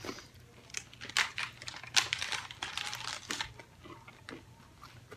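Plastic snack bag crinkling as it is handled: a quiet run of irregular rustles and crackles that dies down near the end.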